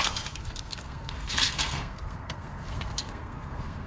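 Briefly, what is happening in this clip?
Damp compost being pulled by hand out of the open hatch of an upturned compost tumbler and dropping in clumps into a galvanized steel tub.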